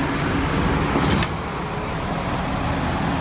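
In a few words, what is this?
ambient noise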